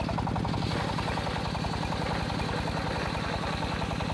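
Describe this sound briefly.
Diesel-engine-driven circular sawmill running steadily, its large blade spinning and cutting lengthwise through a log.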